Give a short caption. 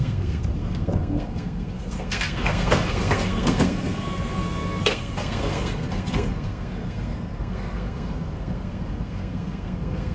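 Tram standing with a steady low rumble from its equipment, with scattered clunks and knocks.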